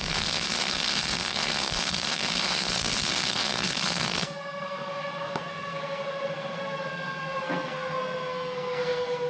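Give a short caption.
Lincoln Power MIG 260 welding a bead with .035 solid wire under argon/CO2 shielding gas on quarter-inch steel at 21 volts and 370 inches per minute wire speed.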